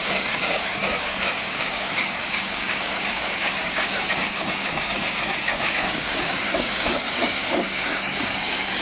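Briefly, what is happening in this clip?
Pressure-washer jet spraying water onto a car's body panels and wheel: a loud, steady hiss with a low steady hum underneath.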